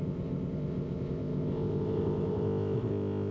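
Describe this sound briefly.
Yamaha MT-09 inline three-cylinder engine through an Akrapovic carbon full exhaust, running under way with the revs climbing.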